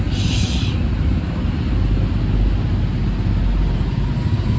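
A steady low outdoor rumble, with one short hiss about half a second in.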